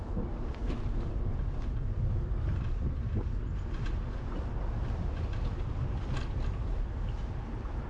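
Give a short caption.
Wind buffeting the microphone of a camera on a moving bicycle, a steady low rumble with scattered small rattles.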